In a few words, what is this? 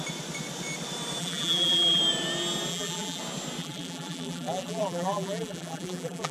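RC airplane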